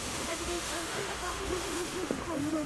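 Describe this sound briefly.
Children's voices calling and chattering on a snow slope.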